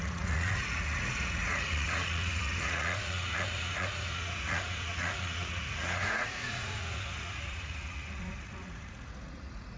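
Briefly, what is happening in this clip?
Suzuki F6A three-cylinder engine running steadily just after its distributor has been refitted and timed at about 10 degrees.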